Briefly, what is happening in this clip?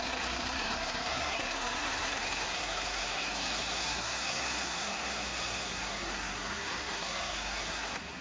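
City bus engines running as buses pass on a rain-wet street, the engine pitch rising and falling as they pull away, over a steady hiss of tyres on wet pavement.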